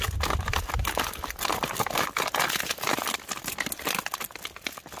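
Food pouch crinkling and crackling in irregular bursts as it is pulled open and handled.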